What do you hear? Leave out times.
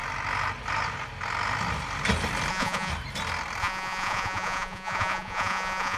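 Farm tractor engine running as the tractor drives closer, getting steadily louder, with rattling and clanking from the machine and its rear implement.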